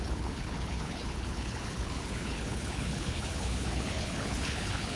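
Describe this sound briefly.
Heavy rain falling steadily and hitting an umbrella overhead, over a constant low rumble.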